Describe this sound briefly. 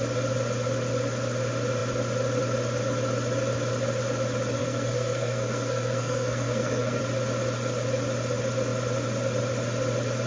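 Steady low mechanical hum, constant and even.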